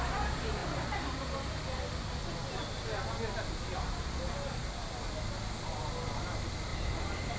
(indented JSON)
{
  "title": "Ln., Sec., Bao’an St., Shulin Dist. - Walking through the traditional market",
  "date": "2012-06-20 10:36:00",
  "description": "Cicadas called, Walking through the traditional market\nBinaural recordings\nSony PCM D50 + Soundman OKM II",
  "latitude": "24.99",
  "longitude": "121.43",
  "altitude": "20",
  "timezone": "Asia/Taipei"
}